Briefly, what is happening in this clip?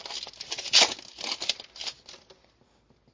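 Foil wrapper of a Panini Score football card pack being torn open and crinkled by hand.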